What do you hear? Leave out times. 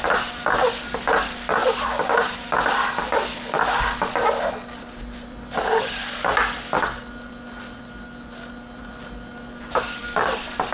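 Servos of an Innovati Mini Hexapodinno hexapod robot driving its legs as it walks.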